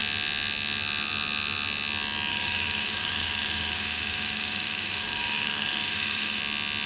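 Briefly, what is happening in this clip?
Coil tattoo machine buzzing steadily as the needle works ink into skin.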